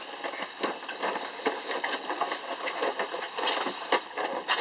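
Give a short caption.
Young Labrador retriever puppies scrabbling about: a continuous, irregular run of small clicks, scratches and rustles from paws and claws.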